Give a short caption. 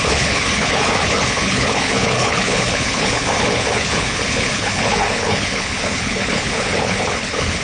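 Drum-type dog treadmill turning under a running dog.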